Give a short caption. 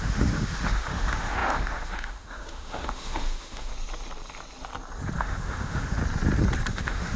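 Mountain bike descending a loose gravel and dirt trail: wind buffets the microphone over a steady rumble of tyres on stones, with frequent clicks and knocks from the bike rattling over the rough ground.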